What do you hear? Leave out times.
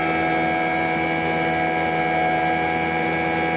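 Two-head electric pulveriser (flour mill) running steadily while grinding rice: a loud, even machine drone with several held whining tones that do not change.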